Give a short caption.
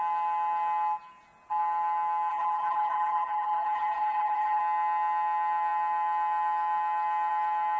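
TOA Signal outdoor warning siren being tested, sounding a loud, steady horn-like tone that does not rise or fall.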